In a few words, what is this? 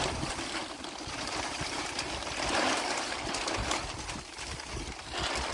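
rain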